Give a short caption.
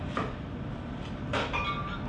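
Glass liquor bottles knocked and set down on a bar counter: four separate knocks.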